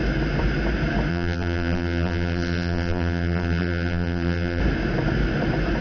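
Steady flight-deck noise of an airliner on approach: a deep rumble of airflow and engines, with faint steady high tones above it.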